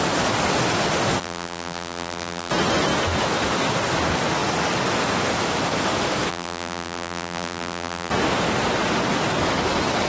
Sasino, road towards forest and sand dunes strip - creaking tree trunk
branches of a willow tree rubbing against its trunk.
29 June 2013, 11:16